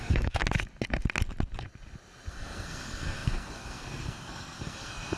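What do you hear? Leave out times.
Wind buffeting the microphone over surf washing on the beach.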